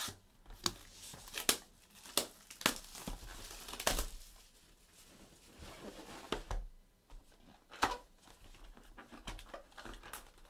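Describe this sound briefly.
Plastic wrapping torn and crinkled by hand as a sealed trading-card hobby box is opened and its wrapped card packs handled: irregular tearing and crackling with many scattered sharp rustles.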